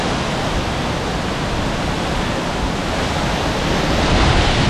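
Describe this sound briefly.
Steady rush of a waterfall about 60 metres tall plunging into its pool, heard from the beach in front of it. It runs on unbroken, swelling slightly at times.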